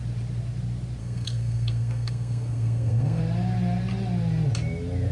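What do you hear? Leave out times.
Light clicks of steel tweezers on small plastic model parts as delicate canopy rails are dry-fitted.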